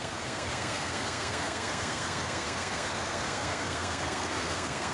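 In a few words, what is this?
stream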